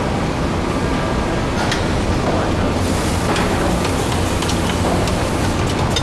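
Steady factory-floor noise of an engine assembly line, with scattered sharp metallic clicks and clanks from tools and parts, several close together near the end.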